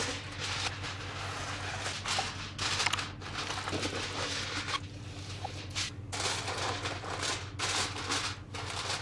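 Aluminum foil being pulled off a roll, torn and crinkled as it is pressed over disposable foil pans: a continuous crackling rustle with many sharp crinkles.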